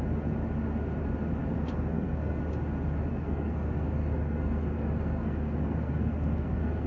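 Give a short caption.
Steady drone of an airliner heard from inside the cabin in cruise flight: engine and airflow noise with a deep hum and a faint high, steady whine.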